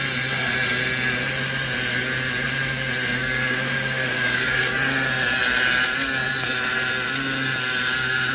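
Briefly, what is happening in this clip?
Automatic wire-fed arc welder laying a girth weld in the deep groove between a hydraulic cylinder rod and its rod eye. The arc gives a steady hiss over a continuous machine hum.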